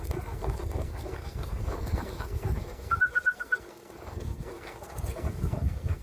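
A quick run of five short, high chirps about three seconds in, over a low rumble of wind on the microphone.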